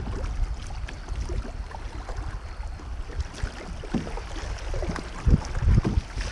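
Kayak drifting on a moving river: water lapping and gurgling against the plastic hull, over a low wind rumble on the microphone. A few paddle strokes splash in near the end.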